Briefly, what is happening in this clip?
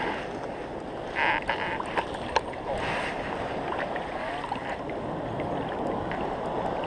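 Sea water lapping and sloshing around a wading angler, swelling now and then, with scattered short clicks and small splashes.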